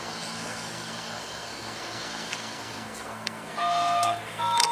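Diesel locomotive running steadily as it moves off, then two short horn blasts near the end, the second on a different chord from the first.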